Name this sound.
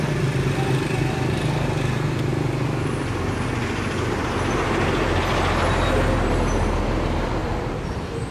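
vehicle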